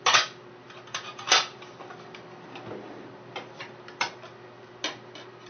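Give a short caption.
Scattered clicks, knocks and short bouts of clattering from parts and hand tools handled on a workbench, as plastic air scoops are fitted to an aluminium dual-core radiator. A steady low hum runs underneath.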